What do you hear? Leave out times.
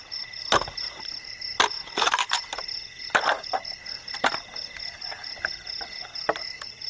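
Insects chirping steadily.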